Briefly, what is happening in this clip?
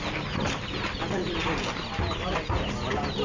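Chickens clucking steadily in the background.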